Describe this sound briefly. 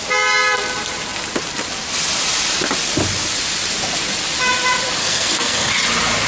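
Noodles sizzling on a flat steel teppanyaki griddle while metal spatulas scrape and clack against the plate.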